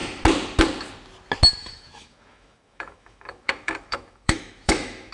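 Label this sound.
metal tapping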